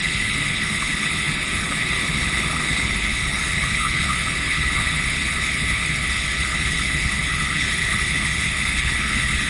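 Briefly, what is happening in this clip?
Helicopter in flight heard from inside the cabin: a steady turbine whine over the low, pulsing noise of the rotor and a broad rushing hiss, holding constant throughout.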